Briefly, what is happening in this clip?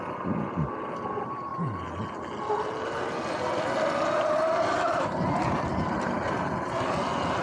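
Electric dirt bike riding.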